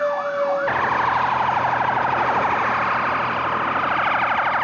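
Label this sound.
siren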